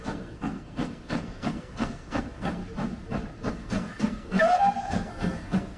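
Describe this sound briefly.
Steam locomotive working a train, its exhaust chuffing in a steady beat and growing louder as it approaches.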